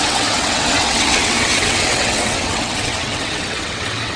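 Car tyres hissing on a rain-soaked road as traffic passes, the hiss easing off a little in the last second or two, with rain falling.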